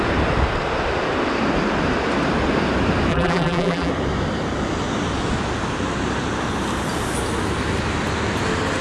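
Steady wind and surf noise: a continuous rumble with no breaks.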